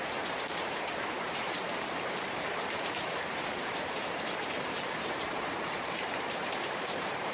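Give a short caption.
Steady rain falling.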